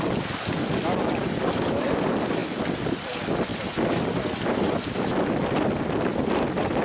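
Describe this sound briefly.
Fountain water jets spraying and splashing in a steady, loud rush, with wind buffeting the microphone.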